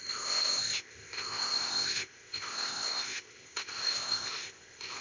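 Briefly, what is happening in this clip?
Cordless brushless rotary tool with a long carbide burr grinding the aluminium port of a Predator 212 cylinder head in sweeping passes.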